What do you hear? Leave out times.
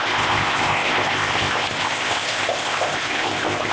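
Hot oil in a stockpot deep fryer bubbling and crackling steadily around a whole turkey as it is lowered in: the moisture in the bird boiling off into the oil, a steady hiss scattered with small pops.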